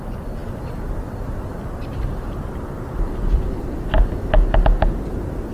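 Outdoor ambience with wind rumbling on the microphone. A little after four seconds in, a quick run of five short, sharp sounds follows within about a second.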